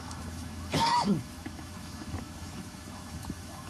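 A person coughing once, sharply, about a second in, in an otherwise hushed room.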